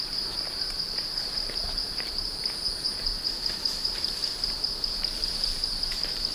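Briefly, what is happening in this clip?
A steady, high, shimmering buzz of insects calling in the forest.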